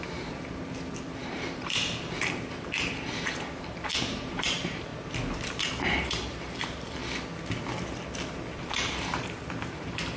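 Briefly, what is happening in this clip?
Close-up chewing and biting of tandoori chicken lollipop, with irregular wet mouth clicks and smacks.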